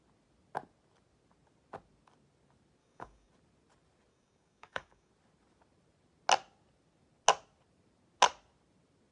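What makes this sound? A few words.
pop-it toy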